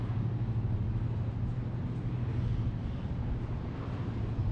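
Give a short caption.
A steady low engine hum that does not change, over a rough outdoor city background.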